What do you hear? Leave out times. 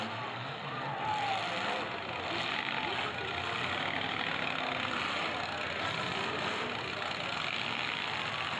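Several demolition derby cars' engines running and revving together.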